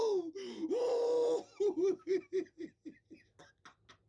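A man's voice lets out two long, drawn-out cries, then breaks into laughter: a quick run of about five 'ha' pulses a second that fades into breathy wheezes and clicks.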